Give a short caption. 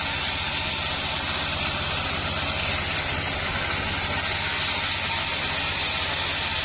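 Bandsaw sawmill running steadily as sengon wood boards are fed past its blade.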